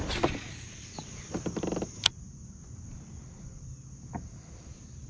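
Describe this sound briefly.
Handling of a baitcasting rod and reel in a plastic fishing kayak: a few scattered clicks and knocks.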